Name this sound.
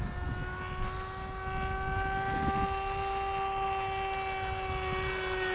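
rc plane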